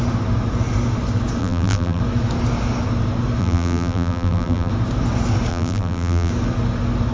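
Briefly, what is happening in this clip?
Steady low droning hum, unbroken throughout.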